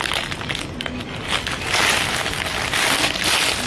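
Clear plastic packaging crinkling in several swells as a shirt in its sealed plastic bag is handled, with a soft thump near the end.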